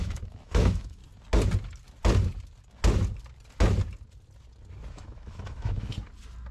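A foot kicking the inside of a BMW 335i's crash-jammed door six times, a heavy thunk about every three quarters of a second, with glass breaking; handling noise follows.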